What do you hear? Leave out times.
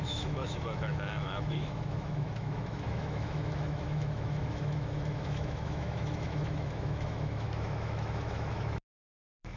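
Truck engine running steadily while driving, heard from inside the cab as a loud low drone.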